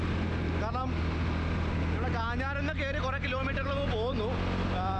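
Steady low drone of a two-wheeler riding along, its engine and riding noise heavy on the microphone, with a man talking over it from about two seconds in.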